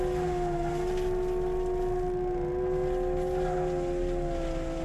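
Skid steer with a forestry mulcher head running under power. It makes a loud, steady whine that shifts only a little in pitch, over a low engine rumble, heard from inside the cab.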